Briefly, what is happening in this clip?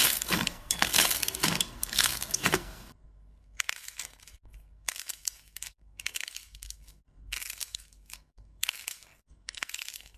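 Hands squeezing, stretching and tearing slime: fluffy cloud slime and glossy slime worked between the fingers, giving runs of quick clicks and crackles in clusters, with quieter gaps between the squeezes.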